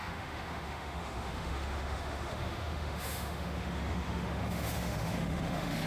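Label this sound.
semi truck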